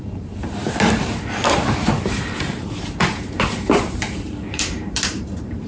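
Small plastic toy plates and cups being handled: faint, scattered light clicks and taps, about half a dozen spread over a few seconds.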